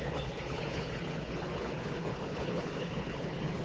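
Taiwan Railway EMU900 electric commuter train running past in an underground station: a steady rumble of wheels and motors that grows slightly louder toward the end.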